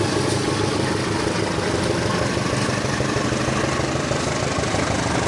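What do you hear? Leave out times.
Passenger train rolling slowly through the station: a steady rumble of wheels on rail, with a few brief high tones here and there.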